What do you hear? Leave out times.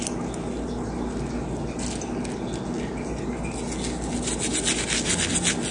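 Silver charm bracelets and rings being handled and rubbed in a bowl of soapy baking-soda water.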